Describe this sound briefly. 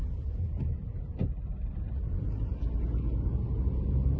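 Car road and engine noise heard from inside the cabin.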